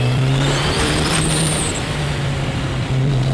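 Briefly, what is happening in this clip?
Motorcycle engine heard from the rider's seat, the revs climbing and falling several times as the bike works up the winding road.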